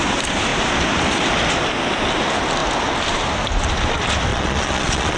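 Wind buffeting the microphone over the steady wash of rough surf breaking on a shingle beach.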